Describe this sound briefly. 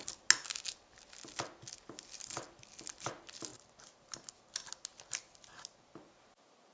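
A fork mashing bananas in a glass baking dish.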